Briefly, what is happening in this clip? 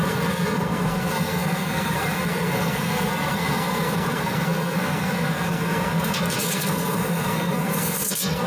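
Blackstone propane pizza oven running with a steady rumble throughout.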